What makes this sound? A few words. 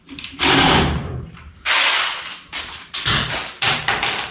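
tools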